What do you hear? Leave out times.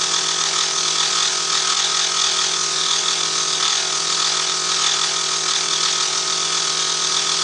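Benchtop milling machine running a dovetail cutter through a cast iron cross slide, a steady whine and rattling cut.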